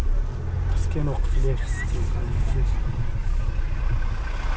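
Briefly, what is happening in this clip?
Low, steady rumble of a car's engine and tyres heard from inside the cabin as it creeps slowly along.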